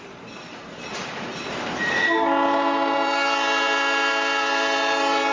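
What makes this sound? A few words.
train horn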